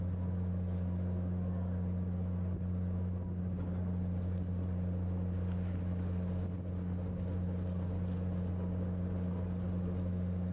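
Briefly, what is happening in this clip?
Azalea Maru passenger ferry's engines droning steadily with a deep, unchanging hum, heard on the open deck over a hiss of wind and water rushing past the hull.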